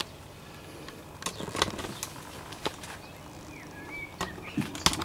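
A quiet pause between spoken phrases: low background tone with a few faint, scattered clicks and a short faint chirp about three and a half seconds in.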